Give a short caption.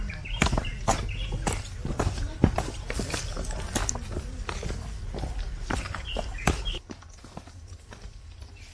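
Hikers' footsteps on a dry dirt and rocky forest trail, a steady run of crunching and scuffing steps over leaf litter and loose stones.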